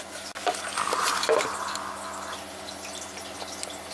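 The last stroke of hand drumming, then a few scattered soft taps and a low steady room hum.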